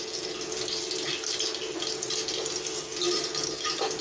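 Green chillies sizzling and crackling in hot oil in a metal pot as they are fried and lifted out.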